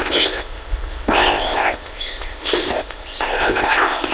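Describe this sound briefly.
Hands mixing a dry, crumbly mix of crushed chocolate biscuits, flour and cocoa in a large metal pot.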